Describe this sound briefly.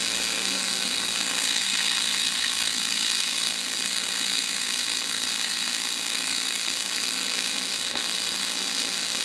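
AC TIG welding arc on aluminium sheet at about 80 amps, buzzing steadily.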